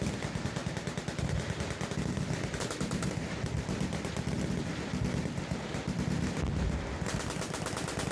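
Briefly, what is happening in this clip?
Many machine guns firing at once along a firing line: overlapping full-auto bursts that run together into one continuous racket with no pause.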